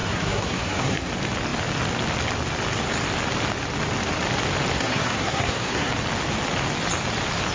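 Steady rain falling, an even hiss, with a few faint high chirps now and then.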